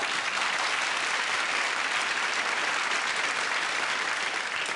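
Studio audience applauding steadily, with some laughter mixed in at the start; the applause dies away near the end.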